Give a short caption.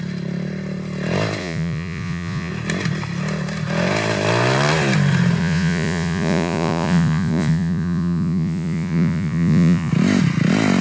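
Kawasaki KX250F single-cylinder four-stroke dirtbike engine through an FMF Megabomb exhaust, revving up and down again and again as it is ridden hard.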